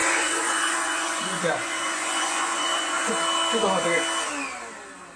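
Stick vacuum cleaner running with a steady motor whine and hiss, then switched off about four and a half seconds in, its motor winding down in pitch. A few short, low cat growls sound over it.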